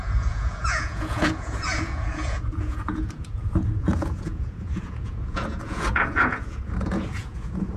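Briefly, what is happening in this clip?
Irregular rubbing, scraping and knocking as a large rubber hose is handled and pushed onto a metal pipe by hand, with a few sharper knocks scattered through.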